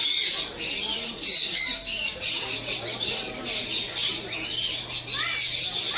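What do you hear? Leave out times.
Many caged birds calling together in a dense, continuous chorus of chirps and squawks.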